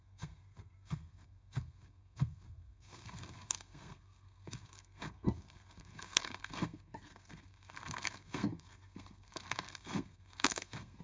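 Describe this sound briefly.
Hands pressing and kneading a puffed-up, airy green slime, making quick runs of crackles and pops.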